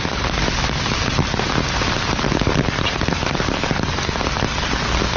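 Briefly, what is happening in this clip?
Heavy rain falling steadily: a dense, even hiss with many separate drop hits heard through it.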